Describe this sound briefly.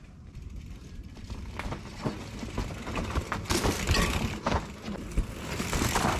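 Electric mountain bike rolling over a rocky trail strewn with dry leaves: tyres crunching and crackling over leaves and stones, growing louder in a few swells as the bike comes close.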